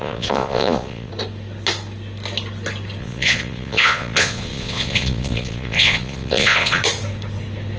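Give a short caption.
Cooking sounds: a utensil knocks on a metal pan at a steady pace.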